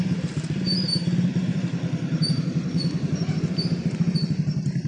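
A small engine running steadily, a low hum with a rapid, even putter throughout. Short high chirps repeat about twice a second over it.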